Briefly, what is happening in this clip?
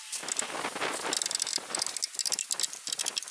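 Woven plastic house wrap rustling and crinkling as it is pulled out and pressed against wall studs, with scattered sharp clicks from stapling it in place.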